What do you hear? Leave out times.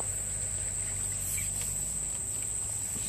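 Insects trilling: a steady, high-pitched, unbroken whine, with a low steady hum beneath it.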